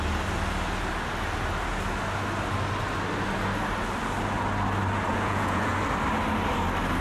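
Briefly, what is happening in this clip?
Road traffic on a wet street.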